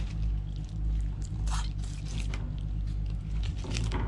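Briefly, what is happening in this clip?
A sharp fillet knife slicing and scraping through a black drum's flesh and skin on a cutting surface, in short irregular wet strokes, over a steady low hum.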